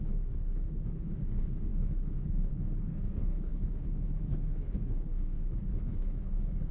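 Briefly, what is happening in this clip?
Hummer H2's V8 engine running steadily as the truck drives a dirt trail, heard through a hood-mounted camera as a loud low rumble mixed with the rumble of wind on the microphone.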